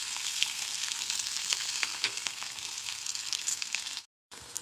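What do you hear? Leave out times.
Vegetable pieces frying in hot oil, a steady sizzle with scattered light ticks of a utensil stirring in the pan.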